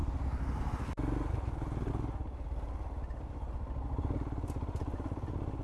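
Motorcycle engine running steadily on the move, a dense low rumble that drops out for an instant about a second in.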